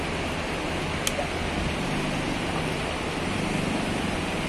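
Motorcycle engine idling steadily under a broad, even hiss, with one faint click about a second in.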